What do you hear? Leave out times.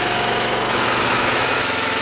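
Small Honda gasoline engine on a tiny-house moving machine running steadily.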